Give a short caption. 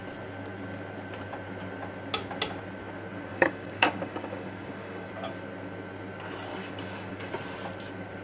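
Kitchen dishes and utensils being handled.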